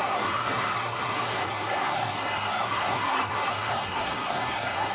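Vehicle siren: a slow rising wail that breaks off early on, then from about two seconds in a fast yelp, its pitch swinging up and down about four times a second, over a steady low rumble.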